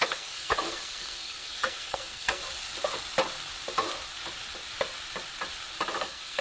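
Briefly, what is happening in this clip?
Tomato, onion and garlic sauce sizzling in olive oil in a frying pan as it is stirred, a utensil repeatedly knocking and scraping against the pan over a steady frying hiss.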